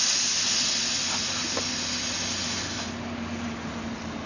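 A loud, steady hiss that cuts off suddenly about three seconds in, over a faint low hum.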